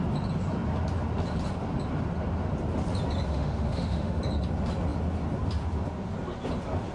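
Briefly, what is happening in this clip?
A tram running along its rails: a steady rumble of wheels and running gear.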